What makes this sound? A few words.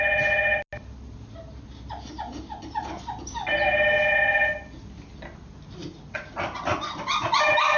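intercom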